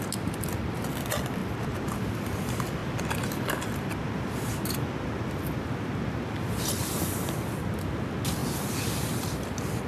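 Close-up handling sounds of small gear: a few sharp clicks and light clinks in the first half, then two longer rustles about halfway through.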